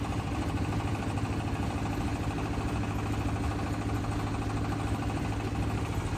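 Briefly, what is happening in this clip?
Single-cylinder horizontal Jiang Fa diesel engine of a 20 kVA generator set running steadily, with an even, rapid firing beat.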